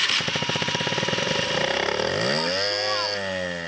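Small scooter engine running unevenly on vodka sprayed into its intake manifold. It fires in a fast, regular patter for about two seconds, then briefly revs up and drops back: it is barely burning the fuel and keeps faltering.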